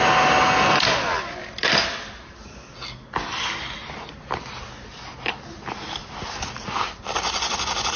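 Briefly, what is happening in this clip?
A small motor runs steadily.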